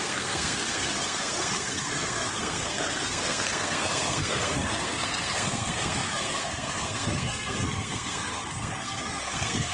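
Muddy floodwater rushing across a road and pouring over its edge: a loud, steady rush of water.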